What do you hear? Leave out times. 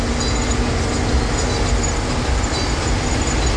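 Isuzu FRR33 diesel school bus heard from inside its cabin while driving at highway speed: a steady engine drone with road rumble.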